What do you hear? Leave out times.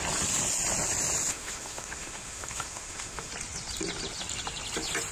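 Food frying in hot oil in a pan.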